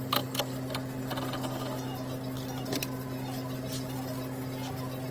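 A few sharp metal clicks and knocks as steel clamps are handled and tightened against a wooden board, over a steady low hum.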